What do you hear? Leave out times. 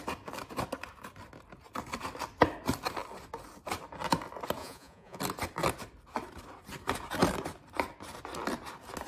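Small scissors snipping through a thin printed cardboard box, a long run of crisp cuts with the card scraping and flexing against the blades.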